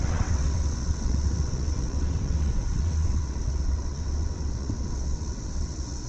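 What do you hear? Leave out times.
Chorus of periodical cicadas, a steady high-pitched buzz that swells and fades several times, heard from inside a moving car over the louder low rumble of engine and road noise.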